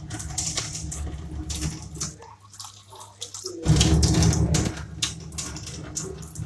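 Kitchen tap running water into a plastic cup. The flow stops for about a second and a half in the middle, then runs again.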